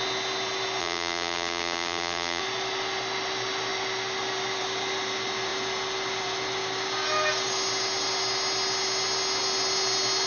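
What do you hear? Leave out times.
Compact router spindle on a DIY LowRider CNC running steadily with a high whine while it cuts a sheet.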